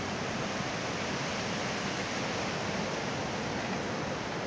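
Fast mountain river rushing over boulders in white-water rapids, a steady, even rush of water.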